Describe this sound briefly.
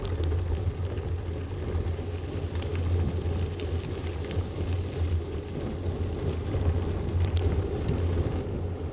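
Wind rumbling steadily on a bike-mounted action camera's microphone while riding a mountain bike on gravel, with the hiss of tyres on the road and scattered sharp clicks from gravel and the rattling bike.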